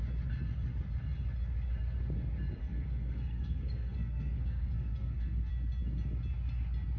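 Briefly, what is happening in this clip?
Diesel locomotive pulling a passenger train away from the station, its engine running with a loud, steady low rumble as the coaches roll past.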